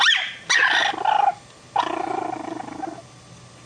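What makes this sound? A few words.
dog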